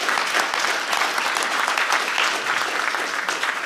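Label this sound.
applause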